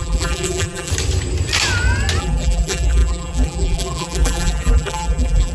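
Outdoor rural ambience: a steady low rumble with scattered faint clicks and faint bird calls, and one sharper chirping call about one and a half seconds in.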